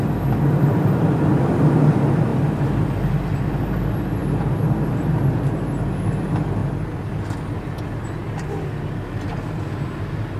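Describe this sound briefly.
Heavy truck's diesel engine running as the truck drives, heard from inside the cab.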